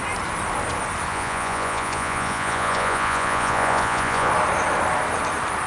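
Jet airliner engine noise at taxi: a steady rushing noise that swells a little around the middle.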